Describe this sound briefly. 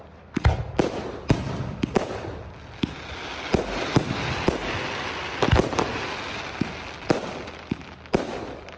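Professional aerial fireworks display.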